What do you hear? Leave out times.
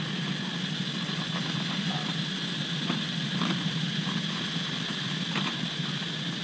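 Steady buzzing of a swarm of dwarf honey bees (ong ruồi, Apis florea) around their disturbed nest.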